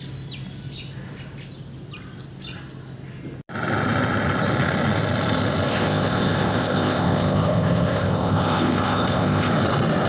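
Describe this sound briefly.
A wood fire burning under a pot with a steady rushing noise. After a cut, a much quieter stretch with a few faint short ticks. After another cut, a handheld gas torch hisses steadily as its flame singes the skin of a plucked duck.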